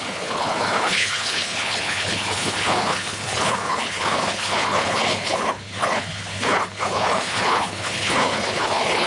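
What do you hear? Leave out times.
Numatic Henry Blue cylinder vacuum cleaner running steadily with its floor nozzle on carpet, its motor humming under a loud rush of suction, with short crackles as oatmeal flakes are drawn up the hose.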